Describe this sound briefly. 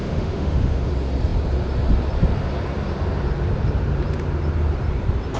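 Steady low rumble of road traffic from a busy intersection.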